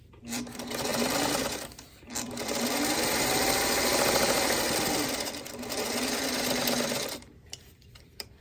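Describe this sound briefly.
Singer Featherweight sewing machine stitching a seam through fabric.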